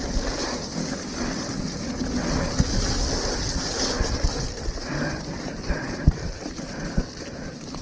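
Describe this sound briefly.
Mountain bike riding over a wet, muddy dirt trail: a steady wet hiss of tyres and spray.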